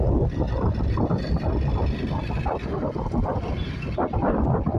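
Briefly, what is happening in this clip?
Wind buffeting the microphone on a moving motorcycle in an uneven, gusty rush, over the low rumble of the engine and tyres on the road.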